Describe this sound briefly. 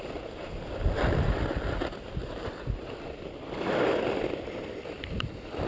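Skis sliding and carving on groomed snow, a rushing noise that swells and fades with each turn, heard from a camera on the skier's head.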